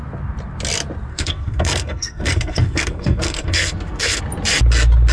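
Socket ratchet clicking in short, irregular runs as it undoes the 8 mm bolts on a fuel pump access cover. A low steady hum comes in near the end.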